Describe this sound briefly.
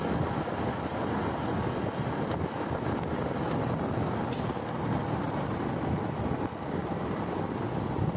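Motorcycle riding at a steady cruise: the engine running under a constant rush of road and wind noise on the microphone.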